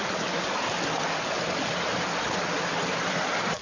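Shallow rocky stream running steadily over stones, with a few faint knocks of footsteps wading through it. The water sound cuts off abruptly near the end.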